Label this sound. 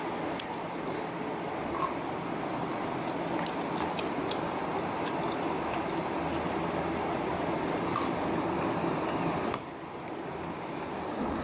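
eating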